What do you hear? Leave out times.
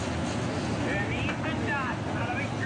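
A pack of IMCA dirt-track modified race cars running at speed past the grandstand, their engines revving in a dense roar.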